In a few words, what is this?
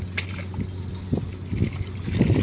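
dripping water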